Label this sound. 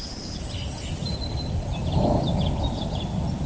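bird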